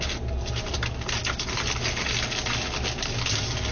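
Foil wrapper of a 2016 Bowman Draft jumbo pack crinkling in a dense run of small crackles as hands handle it and tear it open.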